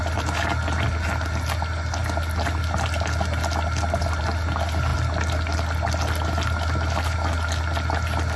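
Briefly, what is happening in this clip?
Coconut-milk sauce with chicken and livers bubbling at a simmer in a wok, a steady fizzing crackle of small pops, with soft sounds of a silicone spatula stirring through it. A steady low hum runs underneath.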